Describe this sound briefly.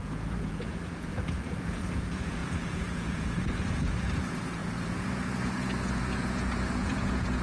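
JCB backhoe loader's diesel engine running under load as the machine drives forward pushing soil and rocks with its front bucket, growing steadily louder as it comes closer.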